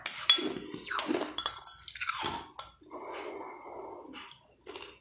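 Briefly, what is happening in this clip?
A metal spoon clinking and scraping against a glass bowl, mixed with slurping and chewing as food is eaten straight from the bowl. The clinks come as a run of short, sharp, ringing taps.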